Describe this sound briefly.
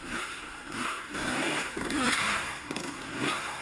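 Off-road dirt bike engine revved hard in repeated rising and falling bursts as the bike clambers up over rocks and roots.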